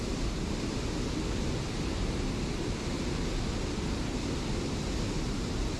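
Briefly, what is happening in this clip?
Loud, steady rush of turbulent water flowing out past a concrete culvert into a river pool.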